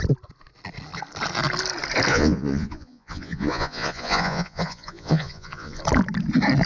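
Sea water sloshing, gurgling and splashing around a waterproof camera bobbing at the surface, dipping in and out of the water, with irregular splashes and a brief muffled lull about three seconds in.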